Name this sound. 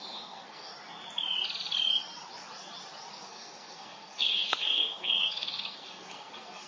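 bird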